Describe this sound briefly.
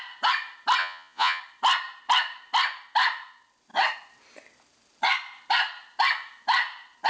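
Small white dog barking at its own reflection in a mirror.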